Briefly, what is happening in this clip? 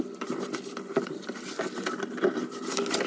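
Slices of pressed gym chalk being crushed and crumbled, a dense, irregular run of small crunches and crackles.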